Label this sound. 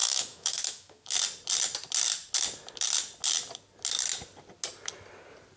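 ratchet wrench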